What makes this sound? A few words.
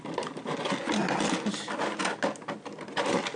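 plastic packaging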